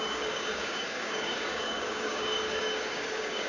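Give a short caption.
Hoover FloorMate wet hard-floor cleaner running steadily as it is pushed over a hardwood floor.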